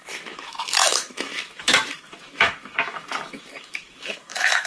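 Crisp homemade semolina puri shells crunching and cracking as pani puri are bitten and chewed, a run of sharp crunches, loudest between about one and three seconds in.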